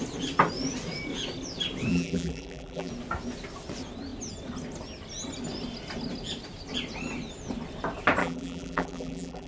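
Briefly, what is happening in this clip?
Many small birds chirping in quick short calls, with a few sharp knocks.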